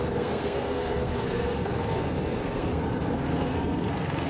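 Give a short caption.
Several racing karts' small engines running together at speed, a continuous overlapping buzz that shifts slightly in pitch as the karts go around the track.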